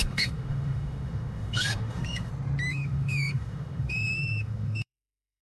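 Hamster squeaking: about seven short, high-pitched squeaks, several rising in pitch, with a longer held squeak about three and a half seconds in, over a low steady rumble. The sound cuts off suddenly about four and a half seconds in.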